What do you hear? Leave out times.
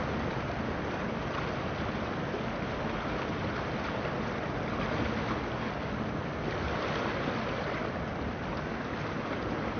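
Steady rush of wind on the microphone mixed with waves washing, swelling gently a few times.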